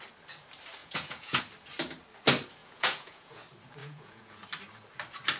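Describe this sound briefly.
Sharp plastic clicks and knocks as a Dell Inspiron 1545 laptop chassis is handled, turned over and its palmrest pressed into place. There are about a dozen separate clicks.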